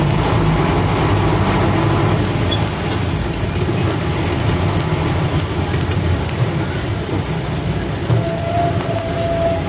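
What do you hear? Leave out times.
Steady engine and road noise heard from inside a minibus (matatu) as it moves slowly through city traffic, with voices in the background.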